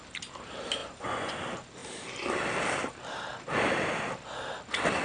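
Heavy breathing through the nose in a series of noisy puffs about a second apart, by someone chewing a big mouthful of lettuce wrap.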